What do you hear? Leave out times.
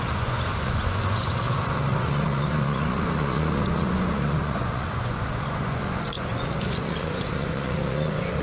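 A motor engine running steadily, its pitch gliding and shifting a few times.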